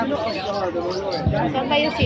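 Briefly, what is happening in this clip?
Chatter of many people talking at once.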